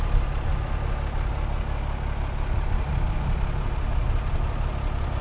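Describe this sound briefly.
Diesel engine of a Ram 3500-based off-road wrecker idling steadily with a low rumble.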